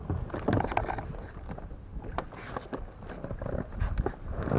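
Irregular clicks and knocks from an angler's spinning rod and reel being handled and cranked while fighting a hooked fish, with two louder short bursts, about a second in and near the end.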